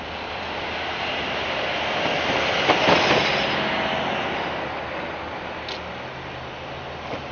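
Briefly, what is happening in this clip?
Heavy road traffic driving across a railroad grade crossing.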